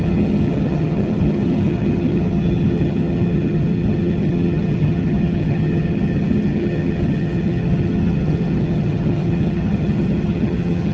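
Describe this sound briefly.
Long empty iron ore train rolling past, its wagons giving a steady low rumble on the rails with a constant whine above it.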